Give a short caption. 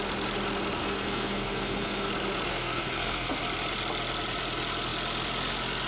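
Lancia Delta's four-cylinder engine idling steadily, heard from over the open engine bay.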